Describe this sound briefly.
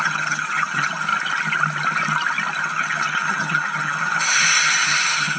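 Scuba diver breathing underwater through a regulator.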